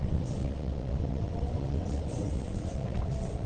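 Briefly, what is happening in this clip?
MTR Q-Train electric metro train, a Hyundai Rotem build, running through the tunnel as heard inside the carriage: a steady low rumble of wheels on rail with a faint, even whine and a few light ticks.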